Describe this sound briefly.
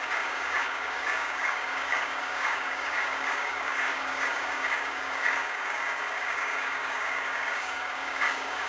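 Bench mill-drill running, its cutter machining metal with a regular light ticking, while an aerosol of cutting fluid is sprayed onto the cut.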